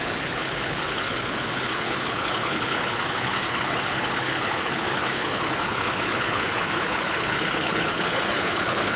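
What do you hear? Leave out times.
An engine running steadily.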